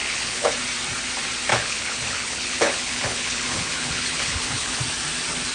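Sweet potato fries frying in oil next to seasoned chicken in a cast-iron skillet: a steady sizzle, with four short clicks in the first few seconds.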